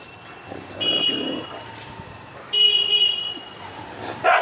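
Two short toots of a vehicle horn, one about a second in and a louder one near three seconds, followed by a brief noisy sound near the end.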